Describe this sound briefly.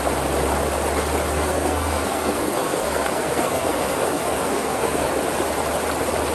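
A shallow stream of water rushing and splashing over rocks, a steady, unbroken sound.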